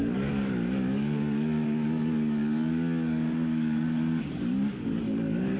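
Yamaha YFZ450 sport quad's single-cylinder four-stroke engine under throttle. It rises in pitch as it accelerates, holds a steady note for about three seconds, then eases off and revs up again in short stabs near the end.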